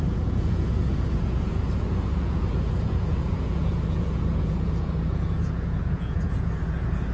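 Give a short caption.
MAN TGX 26.500's 12.4-litre straight-six diesel idling steadily in neutral, a constant low hum.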